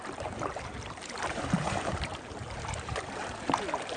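Shallow seawater splashing and sloshing in irregular small splashes as a swimmer floating on an inflatable ring paddles with her hands.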